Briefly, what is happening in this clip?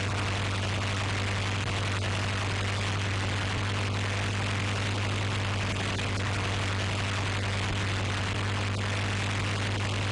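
Propeller aircraft engines drone steadily.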